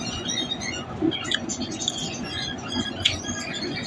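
Close-up eating sounds: chewing of chicken nuggets with small, irregular mouth clicks and crackles, faint throughout.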